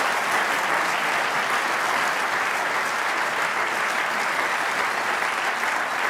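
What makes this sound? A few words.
audience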